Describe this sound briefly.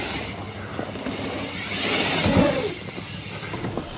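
A mountain bike ridden hard over a dirt track: tyre noise on the dirt and air rushing past.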